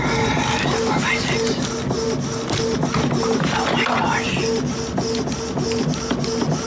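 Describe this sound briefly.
Canon PIXMA G3270 MegaTank inkjet printer printing a photo: the print-head carriage and paper-feed motors run with a steady, evenly pulsing whir and rapid regular ticking as the photo paper advances.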